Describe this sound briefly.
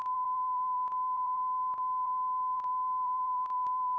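Steady test tone.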